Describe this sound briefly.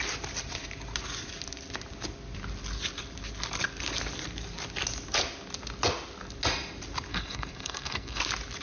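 Hands kneading, pressing and stretching glossy purple slime: irregular wet squishing with sharp crackling and popping, louder in a few short spells.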